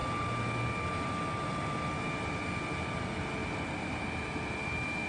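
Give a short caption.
Truck-mounted boom crane running as its boom is worked, a steady engine noise with a high, steady whine over it.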